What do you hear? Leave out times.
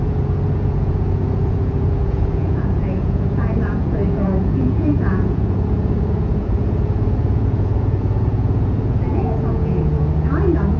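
Interior drone of a moving Alexander Dennis Enviro500 Euro 5 double-decker diesel bus heard from the lower deck: steady low engine hum and road noise, its pitch shifting up and down a few times as the bus changes speed.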